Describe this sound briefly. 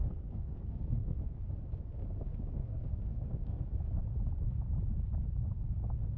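Wind rushing over the microphone of a camera hanging under a parasail.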